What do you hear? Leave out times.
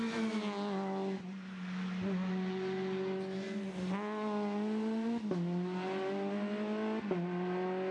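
Škoda Fabia R2 rally car's four-cylinder engine at full throttle, its pitch climbing and dropping back again and again as it changes up through the gears.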